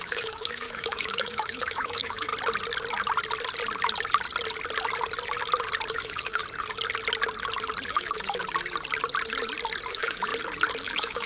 Villers-la-Ville, Belgique - Ry Pirot stream
The small Ry Pirot stream in the woods, and walkers.
Villers-la-Ville, Belgium, 11 April, 16:20